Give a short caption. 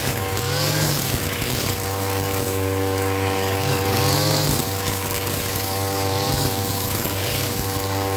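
Brush cutter's small petrol engine running at speed while cutting grass and weeds, its pitch wavering as the cutting head meets the growth.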